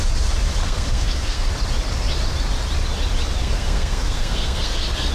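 Outdoor nature ambience: small birds chirping in short calls, more of them near the end, over a steady low rumble.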